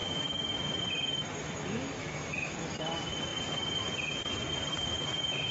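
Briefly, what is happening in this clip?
Crickets calling.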